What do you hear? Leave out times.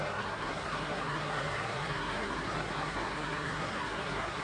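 Piston engine and propeller of a Cub light aircraft running steadily at low power on the ground, a low even engine note under a constant rush of air.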